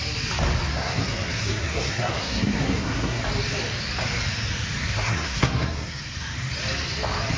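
Radio-controlled F1 stockcars racing on a carpet oval: electric motors and tyres running steadily, with a sharp knock of contact about five and a half seconds in. Voices chatter underneath.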